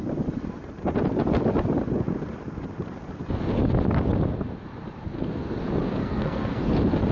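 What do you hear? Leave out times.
Wind buffeting the microphone.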